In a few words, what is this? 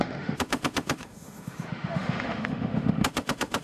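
machine gun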